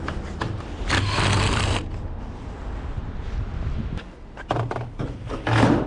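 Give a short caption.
Handling noise from taking apart a top-loading washing machine: scattered clicks and knocks of screws and plastic panel parts.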